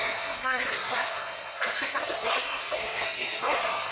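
Indistinct talking between people, with two sharp knocks, about two seconds in and near the end.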